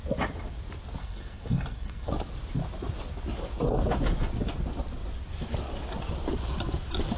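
Irregular knocks and clunks of cut wooden logs being handled and set down on a pile, with one louder, deeper thud about three and a half seconds in.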